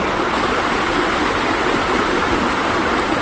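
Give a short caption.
Steady rush of water pouring down a waterfall and splashing into a pool.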